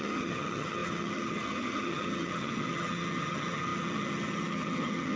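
Electric motor of an AL-KO Easy Crush MH 2800 garden shredder running steadily with no load and its blade removed: an even hum with a steady high tone above it.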